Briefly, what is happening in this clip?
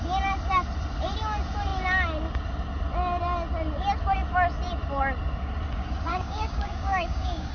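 Mostly a child's speech, over a steady low rumble.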